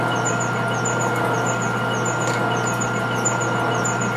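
Milling machine taking a deep conventional-milling cut with a 7/8-inch end mill: a steady machine hum with a thin high tone and a faint high chirp repeating about twice a second. The spindle is turning slower than the 400–500 RPM this cutter should run.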